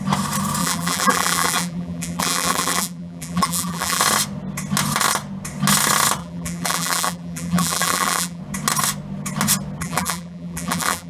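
MIG welder arc crackling in about a dozen short bursts, each well under a second to about a second long with brief pauses between, as a plug weld is built up tack by tack through a drilled hole in car body panels. A steady low hum runs underneath.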